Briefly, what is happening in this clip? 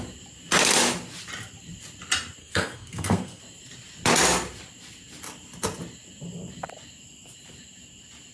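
Metal parts of a rusty hydraulic bottle jack being handled and taken apart on a steel diamond-plate bench: scattered sharp metallic clanks and knocks.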